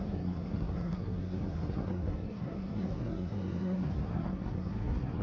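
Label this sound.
boat engine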